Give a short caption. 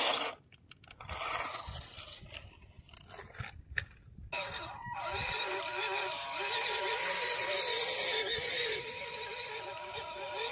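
Small RC cars' electric motors and gears whining in repeated short throttle bursts, with the tyres scrabbling and scraping over dirt. In the last part the motor whine turns steadier and continuous.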